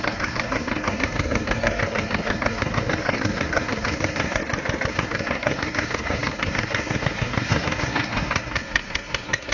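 Engine of a small homemade tractor running as it drives off along the road, a steady put-put beat of several pulses a second. From about eight seconds in it gets a little quieter and the separate beats stand out more sharply.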